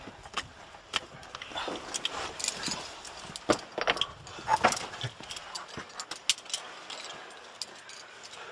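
Irregular clinks and knocks of metal climbing gear (carabiners and quickdraws) and scuffs on rock as climbers move, busiest in the middle of the stretch.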